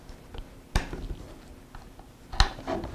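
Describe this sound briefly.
Screwdriver blade scraping and prying along the seam of a Quantum Bigfoot 5.25-inch hard drive's metal lid, working it loose.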